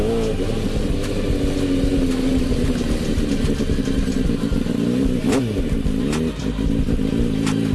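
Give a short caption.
Suzuki motorcycle engine in a homemade go-kart running under way.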